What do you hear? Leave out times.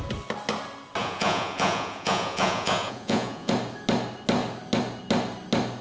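Small hammer tapping on a metal pin set through the knife's handle on a steel bench plate.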